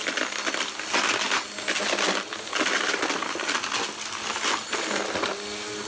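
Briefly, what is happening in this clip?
Upright vacuum cleaner running as it is pushed over cardboard.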